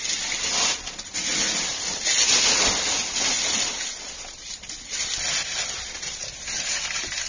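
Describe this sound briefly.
Dry fallen leaves rustling and crunching as they are handled and moved about, coming and going unevenly.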